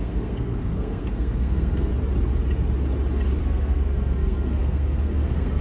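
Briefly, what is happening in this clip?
Car driving on the road, heard through a dashcam: a steady low rumble of engine and tyre noise, with a few brief clicks.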